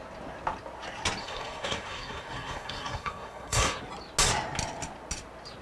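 Metal utensils stirring and whisking a milk mixture in a stainless steel saucepan: a light scraping with scattered sharp metallic clinks. The loudest clink comes about four and a half seconds in.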